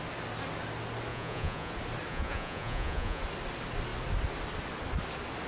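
Insects chirring in high-pitched trills that come and go, over a faint steady low hum and a few soft low thumps.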